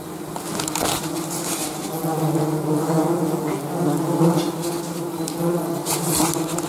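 A flying insect buzzing steadily with a low hum. A single sharp knock about half a second in.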